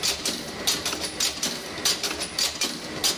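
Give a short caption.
Automatic blind (pop) rivet making machine, a cold-heading forging machine, running and heading rivet parts from coiled wire. It makes a rapid, even rhythm of sharp metallic strikes and clatter.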